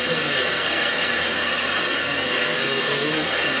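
Okuma LB-15M Mark II CNC lathe running: a steady machine noise with several high whining tones that hold level throughout.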